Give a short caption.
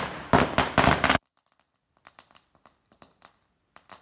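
Firecrackers going off.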